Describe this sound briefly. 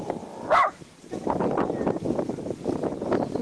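Dog barking.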